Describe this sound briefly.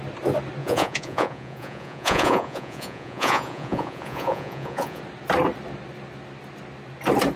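A small window air conditioner unit being worked out of a tight metal compartment: a run of irregular knocks, clunks and scrapes as its case is shifted and slid, over a steady low hum.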